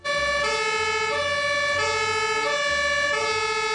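Two-tone fire engine siren switching back and forth between a high and a low note about every two-thirds of a second. It starts suddenly about a quarter second in.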